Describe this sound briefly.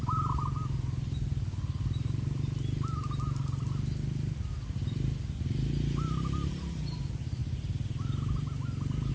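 Zebra doves (perkutut) cooing.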